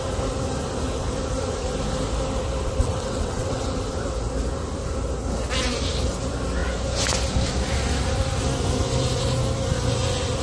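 Honeybees buzzing steadily around a hand, with one sharp click about six and a half seconds in.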